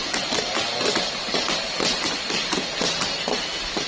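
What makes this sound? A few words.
dry leaves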